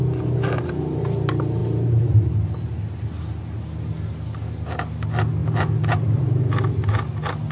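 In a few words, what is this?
pen on wood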